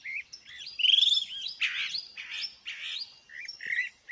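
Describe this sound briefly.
Several wild birds singing and calling at once: a dense, overlapping chorus of quick chirps, trills and sweeping whistles.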